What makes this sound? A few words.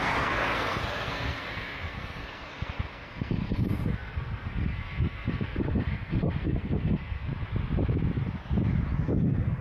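wind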